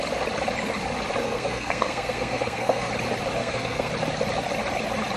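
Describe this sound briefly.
Small woodland stream running and trickling steadily.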